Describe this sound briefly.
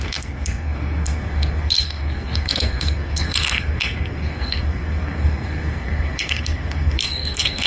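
Small steel parts of a hole saw set, the arbor with its pilot drill bit and a toothed saw cup, clicking and clinking together as they are handled.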